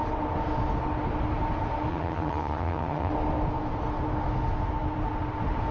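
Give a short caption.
Wind rushing over the microphone of a moving bicycle, with a steady hum of a few held tones.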